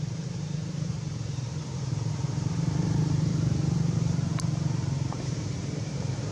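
Low hum of a motor vehicle's engine, growing louder about halfway through and then easing off, with one brief sharp click about four and a half seconds in.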